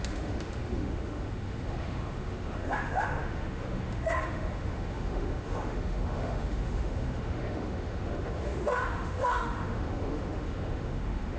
Bishop Lucey Park, Grand Parade, Cork City - Bishop Lucey Park
Peace Park on a wet and humid August afternoon. Pigeons and people drinking cans abound.
Recorded onto a Zoom H5 with an Audio Technica AT2022 on a park bench.